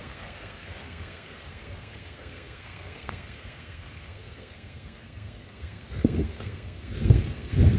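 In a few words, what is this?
ambience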